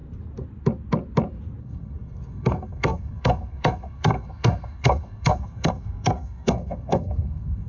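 Claw hammer nailing a lumber bracket to a wooden post: three lighter taps, then a steady run of about a dozen hard strikes, about two and a half a second.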